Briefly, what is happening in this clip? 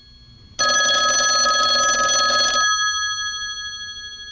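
Telephone ringing.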